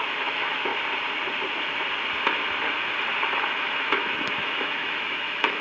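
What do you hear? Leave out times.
Steady hiss like static, with a few faint short clicks.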